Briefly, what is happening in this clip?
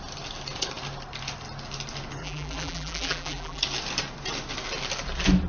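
Clear plastic bag crinkling and crackling in the hands as a bagged sprue of clear plastic parts is handled and put away.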